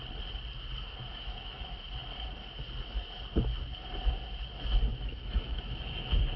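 Wind buffeting a camera microphone on a windsurf rig planing at speed, with water rushing and splashing past the board. A steady high whine runs throughout, and there is one sharp knock about three seconds in.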